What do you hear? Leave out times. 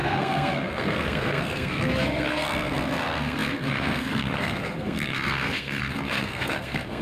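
Electric radio-controlled helicopters flying aerobatic manoeuvres: a continuous whirring rotor and motor sound whose pitch rises and falls as they manoeuvre.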